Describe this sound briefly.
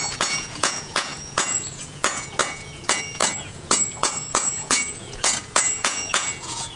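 Hand hammer striking hot steel held in tongs on a small steel anvil, with sharp ringing metallic blows.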